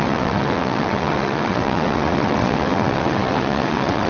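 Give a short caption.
Steady wash of Pacific Ocean surf breaking offshore.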